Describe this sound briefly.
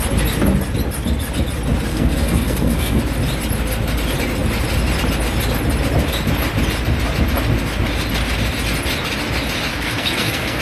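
Stone crusher machine crushing rock: a continuous dense clatter of cracking and rattling stone over a low machine rumble.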